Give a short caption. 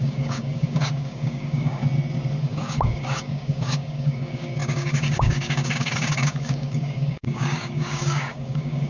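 Marker tip scratching across paper in short strokes.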